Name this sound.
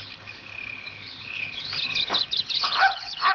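birds and dog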